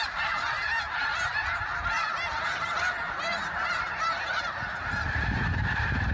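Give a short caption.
A huge flock of snow geese calling, a dense unbroken din of overlapping honks.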